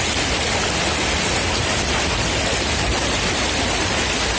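Shallow river water running and splashing over rocks, a steady hiss.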